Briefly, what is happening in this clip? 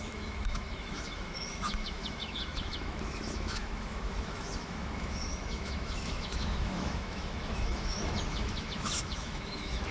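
Open-air ambience over a river: a low wind rumble on the microphone, short high bird chirps now and then, and a faint steady high tone.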